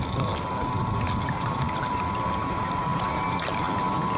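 Onboard sound of a radio-controlled model tugboat under way: a steady whine from its drive motor over the low churn of water against the hull, with a few faint ticks of splashing.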